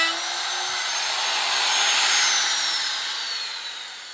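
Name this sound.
router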